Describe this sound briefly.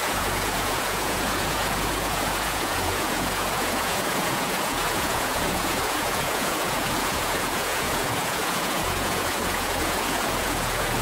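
Steady rush of a fast-flowing river.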